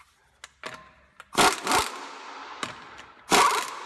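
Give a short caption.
Half-inch pneumatic impact wrench hammering lug nuts loose on a van's front wheel, in short rattling bursts.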